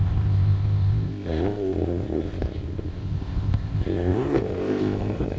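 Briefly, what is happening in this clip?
Chevy HHR SS's turbocharged 2.0-litre four-cylinder, breathing through a Magnaflow aftermarket exhaust, idling and revved in place: three quick revs that rise and fall.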